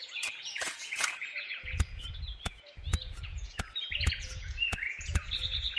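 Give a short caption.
Birds chirping throughout, over short scratchy strokes of a miniature metal hoe through loose sand.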